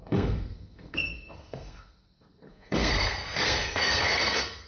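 A thud as the lifter drives the barbell up in the jerk. About three seconds in, a loaded barbell with rubber bumper plates is dropped to the floor and crashes, bouncing with metal clatter for about a second and a half.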